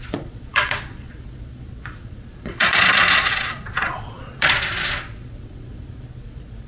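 Wooden crokinole discs clicking and clattering as they are handled and set on the wooden board, with the densest clatter about two and a half seconds in and a single sharp click near the end.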